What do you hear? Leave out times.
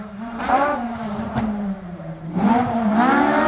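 Rally car engines revving hard at full attack.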